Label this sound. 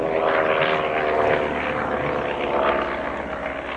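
aircraft engine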